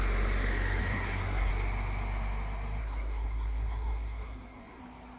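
A motor vehicle passing close by on a road: steady engine hum and tyre noise that fades away about four and a half seconds in.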